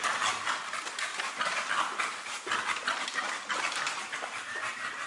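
Large, heavy dog panting in a quick, even rhythm of about three breaths a second.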